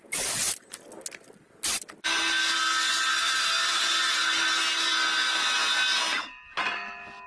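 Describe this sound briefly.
DeWalt cordless circular saw cutting through a 4-inch timber fence post with its blade set flat.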